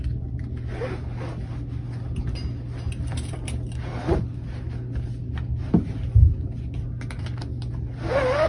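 Canvas gait belt being fastened around a waist: the webbing rustling and sliding through its metal buckle, with small clicks and scrapes.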